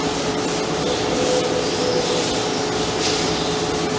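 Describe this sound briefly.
Chalkboard eraser rubbing steadily across a chalkboard, wiping off chalk writing.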